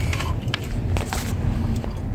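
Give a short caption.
Steady low rumble of a car cabin, with a few faint clicks and rubs from a phone being handled and moved.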